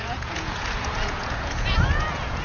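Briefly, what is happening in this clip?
Distant shouts and calls of players and spectators across an open soccer field, with no clear words, over a steady low rumble.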